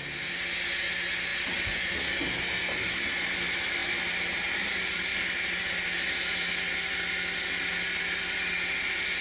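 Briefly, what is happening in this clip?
Mori Seiki NT 4300 DCG turning and milling center running.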